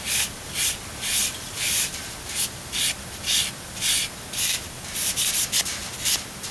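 A fluid-soaked sheepskin cleaning cloth rubbed back and forth along the steel blade of a Gerber Bear Grylls Ultimate knife, with soft brushing strokes about twice a second, a few quicker ones in the middle.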